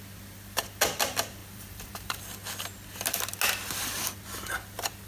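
A few short, sharp clicks and light knocks from handling, in two clusters about a second in and just past three seconds, over a steady low electrical hum.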